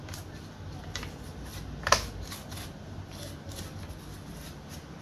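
Light handling sounds on a laptop: a string of small clicks and rustles, with one sharper click about two seconds in.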